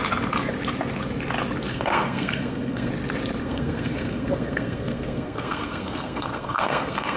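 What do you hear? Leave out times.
Dogs eating from food bowls: irregular bursts of crunching and clinking as they chew and nose the food against the bowl, over a low steady hum.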